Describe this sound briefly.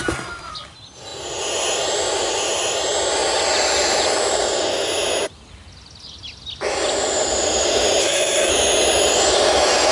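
Four-week-old barn owl owlet giving its ghostly hissing food-begging call.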